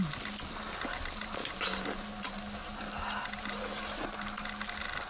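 Steady high-pitched chirring of insects, with a few sharp clicks of spoons against bowls during eating; the loudest click comes near the end.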